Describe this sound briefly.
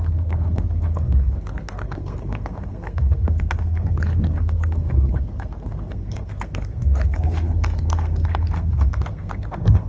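Pet rabbit crunching pieces of fruit and vegetable, a steady run of quick, soft chewing clicks.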